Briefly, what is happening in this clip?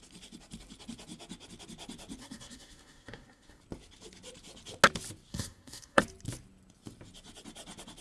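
Handheld eraser rubbing back and forth over paper in quick strokes, erasing pencil lines from a drawing, in spells with short pauses.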